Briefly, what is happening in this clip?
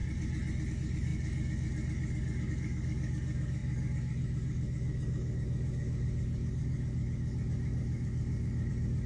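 LS-swapped V8 in an OBS Chevrolet pickup idling steadily through a temporary exhaust with a muffler: still not quiet, but a lot more tolerable.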